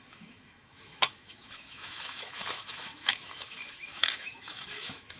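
A hand rubbing oil over a banana leaf in a frying pan, the leaf rustling under the palm. Three sharp clicks cut through it: one about a second in, one past the middle, one near the end.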